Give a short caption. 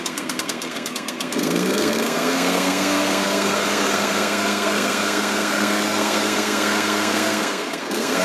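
Echo PB-580T backpack leaf blower's two-stroke engine idling with a fast, even beat.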